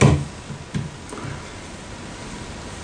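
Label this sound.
click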